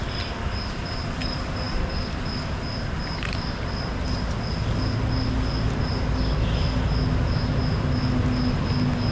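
An insect chirping steadily, one high note pulsing about three or four times a second, over a low rumble; a steady low hum sets in about one and a half seconds in.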